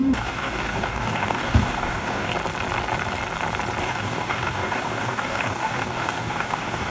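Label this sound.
simmering sauce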